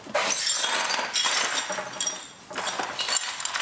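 Shards of broken glass clinking and scraping together in two rattling spells, the second one shorter.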